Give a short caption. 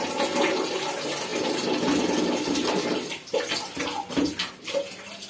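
Wet water sounds as hands work shampoo into a soaked Persian kitten's fur.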